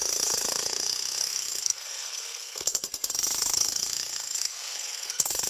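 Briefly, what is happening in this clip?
A few faint knocks.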